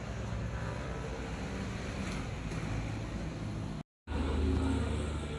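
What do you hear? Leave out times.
Steady road traffic noise, a broad rumble with hiss.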